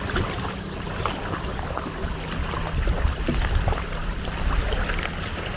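Shoreline ambience: a low rumble of wind and water at the water's edge, with a faint steady hum through the first few seconds and scattered light clicks.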